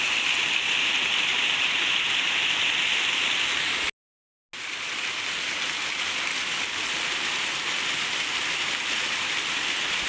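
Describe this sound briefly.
Water rushing over a small rocky waterfall cascade.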